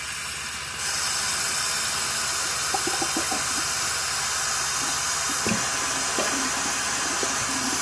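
Bathroom sink tap running, water pouring into the basin in a steady rush. The flow is turned up about half a second in and eased back near the end.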